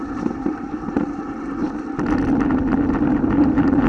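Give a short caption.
Mountain bike coasting downhill, heard from a camera on the bike: a steady hum with scattered rattles and knocks over the bumps of a leaf-covered dirt trail.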